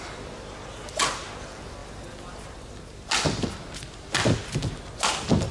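Badminton rally: four sharp racket strikes on the shuttlecock, the later ones coming about a second apart, with lighter thuds of footwork on the court between them.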